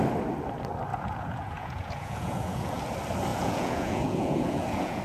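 Small lake waves breaking on a pebble shore and washing over the stones, with wind on the microphone. A wave's wash is loudest at the start and fades over about a second into a steady, lower wash, with a couple of faint pebble clicks.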